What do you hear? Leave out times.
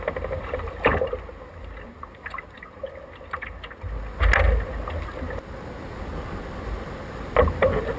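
Sea kayak moving through choppy sea: paddle blades dipping and splashing, and waves washing against the hull.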